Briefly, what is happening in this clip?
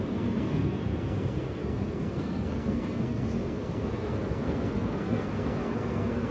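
LHB passenger coaches of a departing express rolling past along the platform: a steady, low rolling noise of wheels on rail.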